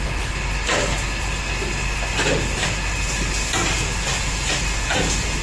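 Steel shovel scraping and scooping through loose grey sand-and-cement mix on a hard floor: about five uneven strokes of scrape and knock.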